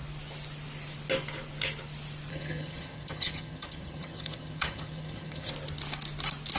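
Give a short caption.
Small precision screwdriver turning out tiny screws from a laptop's back edge: light irregular clicks and ticks of the bit in the screw heads and the screws against the metal, over a faint steady low hum.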